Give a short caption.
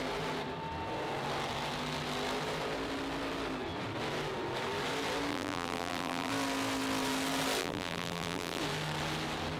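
Max-D and Megalodon monster trucks' supercharged V8 engines racing, revving up and down over and over, loud throughout.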